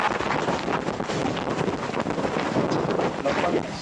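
Rustling and scraping on a clip-on microphone as it is handled, a dense, irregular crackling noise.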